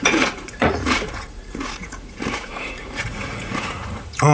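Close-miked eating sounds of a person chewing a mouthful of taco, with a few crunches in the first second and then faint chewing. A short burst of voice comes near the end.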